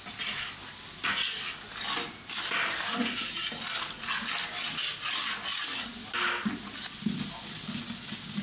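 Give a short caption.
A long steel ladle stirring and scraping through masala in a large aluminium pot, in repeated strokes.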